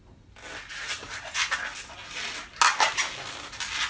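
Latex modelling balloon squeaking and rubbing under the fingers as it is pinched and twisted, starting about half a second in and loudest near the middle.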